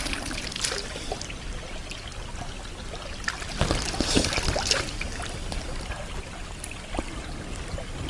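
Shallow river water splashing and trickling in small, scattered bursts as hands scoop it up and let it pour back.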